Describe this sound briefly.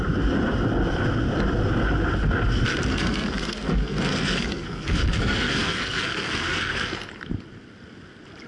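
Surf and choppy water sloshing around a camera held at the surface, with wind buffeting the microphone.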